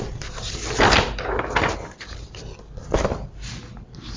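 Chalk writing on a chalkboard: short scratches and taps as words are chalked up, the two sharpest strokes about a second in and about three seconds in.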